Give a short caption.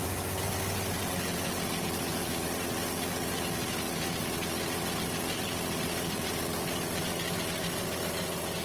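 Hand-built quarter-scale Rolls-Royce Merlin V12 model engine running steadily with an even, continuous engine note.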